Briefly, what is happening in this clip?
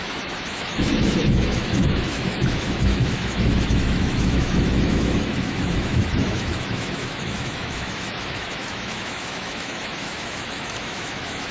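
Steady rain with a peal of thunder.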